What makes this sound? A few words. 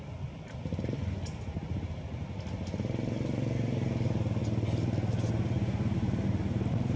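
motorbike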